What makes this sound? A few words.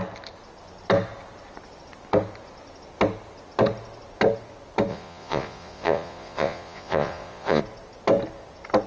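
axe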